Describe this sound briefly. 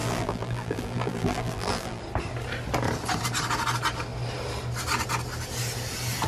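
Cardboard box being handled and shifted on a wooden floor, giving irregular scratching and scraping noises, with a dog panting.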